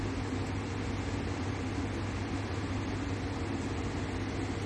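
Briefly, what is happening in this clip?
Diesel railcar's engine idling with a steady low hum while the train stands at a station.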